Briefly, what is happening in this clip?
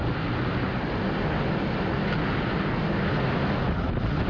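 Jet boat's engine running hard at speed, its pitch rising and falling as the throttle changes, under a steady rush of water spray and wind.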